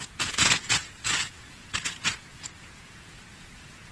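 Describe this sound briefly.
Irregular rustling and clicking handling noise.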